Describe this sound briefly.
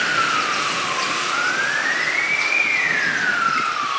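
An emergency-vehicle siren wailing.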